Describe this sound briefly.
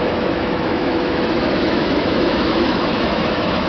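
Quinoa seed cleaning machine running: loud, steady machine noise with a constant hum, as its vibration motors shake the machine and seed pours out of the outlet chute.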